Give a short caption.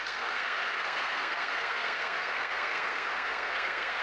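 Theatre audience applauding.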